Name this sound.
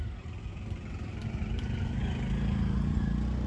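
vehicle engine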